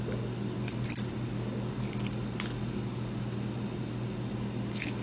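A few small sharp clicks and ticks of plastic fountain pens being handled and turned in the fingers, the loudest about a second in, over a quiet room.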